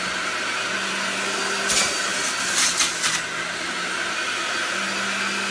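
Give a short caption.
Electric centrifugal juicer running, its motor hum dipping and rising in pitch as fruit and vegetables are pressed down the feed chute.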